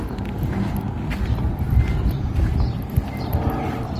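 Footsteps of a person walking along an asphalt road, a series of light irregular steps over a low rumble.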